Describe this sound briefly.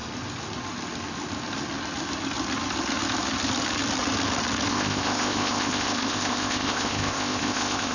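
Commercial planetary stand mixer running, its wire whisk beating cake batter in a steel bowl.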